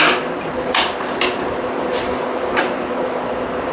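Garrard RC121/4D record changer starting its automatic change cycle: a sharp click just after the start, then a few lighter mechanical clicks and ticks from the changer mechanism over a faint steady hum.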